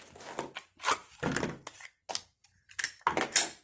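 Gear being handled and moved about: an irregular run of short knocks, thumps and clicks of hard objects being picked up and set down.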